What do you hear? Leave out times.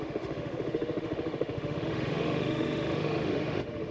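Yamaha maxi-scooter's engine running under way with an even, rapid pulsing.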